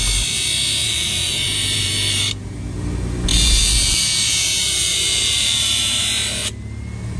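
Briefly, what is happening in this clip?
A steel horseshoe ground against a spinning abrasive wheel on a bench grinder.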